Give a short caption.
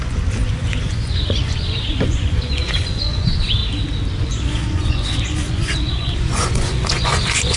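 Cleaver chopping and scraping through raw chicken onto a wooden chopping board.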